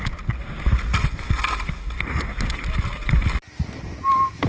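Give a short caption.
Wind buffeting a helmet-mounted camera's microphone, with skis hissing and knocking through powder snow on a fast descent.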